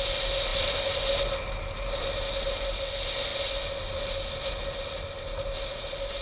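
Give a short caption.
Motorcycle engine running at a steady cruising speed, with wind rushing over the helmet-mounted microphone.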